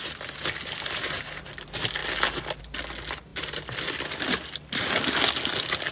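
Paper sandwich wrapper crinkling and tearing as a chicken biscuit is unwrapped by hand, in irregular rustles with a few short pauses.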